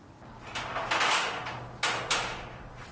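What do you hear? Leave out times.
Knocks, scrapes and rattles of a dirt bike being wheeled onto and positioned on a steel mesh trailer deck while its tie-down straps are handled. There are scattered knocks early on.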